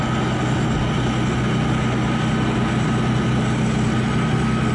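Tracked Kaset Pattana rice combine harvester running steadily under load while cutting and threshing rice: its engine runs with a steady high whine above it.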